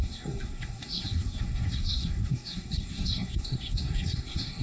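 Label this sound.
air rifle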